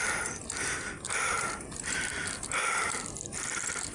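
A cyclist breathing hard while climbing: four loud, even breaths about one and a half seconds apart.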